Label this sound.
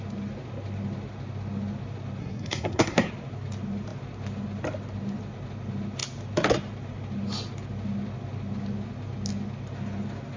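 machine hum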